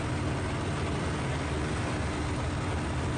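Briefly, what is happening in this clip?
Just Aircraft Highlander light bush plane in flight, its engine and propeller droning steadily at a constant pitch.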